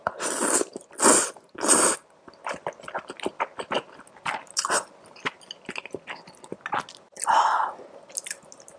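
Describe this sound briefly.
Close-miked eating of tomato beef rice noodles.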